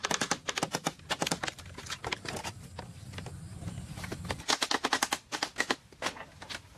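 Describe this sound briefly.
Several quick runs of sharp, rapid taps, with pauses between them.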